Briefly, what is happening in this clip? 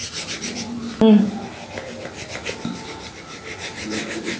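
Green crayon rubbing back and forth on the paper of a colouring book.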